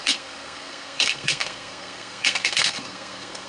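Plastic clips of the white wiring-harness cover on a Ford EV battery module clicking and snapping as the cover is worked loose and lifted off the cells: one sharp snap, then three more about a second in, then a quick run of four or five clicks.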